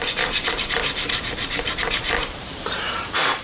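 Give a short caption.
Hand dovetail file rasping back and forth across the steel of a pistol slide's rear-sight dovetail, cleaning out the cut so a new sight will fit. It goes in quick rhythmic strokes.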